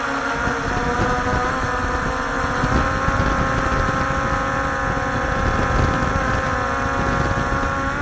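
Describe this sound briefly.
Small quadcopter drone's electric motors and propellers whining steadily, the pitch wavering up and down as it manoeuvres.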